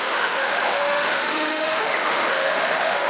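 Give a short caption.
Rally car engine heard from inside the cabin under hard acceleration: the revs climb again and again through the gears, with a brief drop at each gearchange.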